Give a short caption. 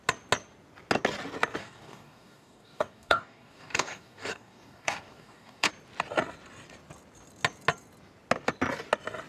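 A long-handled metal ladle scraping through cooked rice and knocking and clinking against the side and rim of a large metal cooking pot as the rice is mixed.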